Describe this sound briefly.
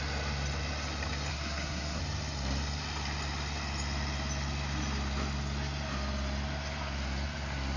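Bulldozer's diesel engine running steadily at work.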